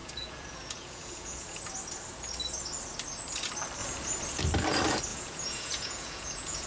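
A glass beer bottle set down on the table about four and a half seconds in: one sharp knock followed by a brief louder clatter. Otherwise low background with a few faint light clicks.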